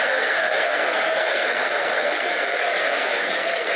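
Large audience applauding and cheering, with a few voices calling out; it eases off slightly toward the end.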